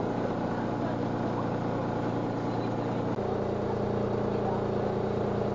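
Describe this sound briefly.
Kiha 1 railcar's engine idling steadily at a standstill.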